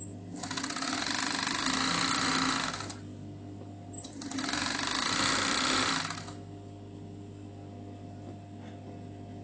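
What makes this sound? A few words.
overlock machine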